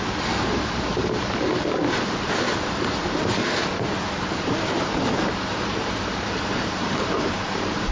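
Cardboard model-kit box handled by hand, turned over and set down, giving several short scraping and rubbing sounds over a steady background hum.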